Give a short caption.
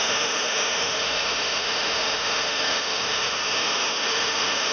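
Cordless drill boring a rivet hole through a plastic track into a folded steel rib.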